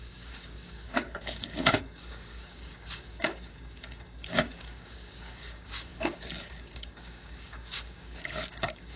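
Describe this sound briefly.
Brass push-pull hand pump being worked by hand on a heating-oil line, drawing oil and air out of the line and squirting it through its outlet tube into a cup of frothy oil.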